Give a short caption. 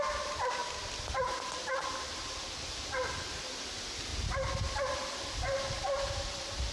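Russian hound giving tongue while running a scent trail: about a dozen short, clear bays in bunches.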